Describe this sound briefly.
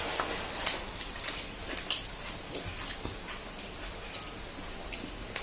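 Eating by hand from steel plates: scattered short clicks and smacks of fingers working rice and chicken curry and of mouths chewing, over a steady low hiss.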